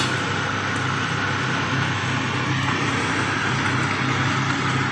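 Steady low hum and hiss of a kitchen stove's exhaust fan running, with a single light click at the very start.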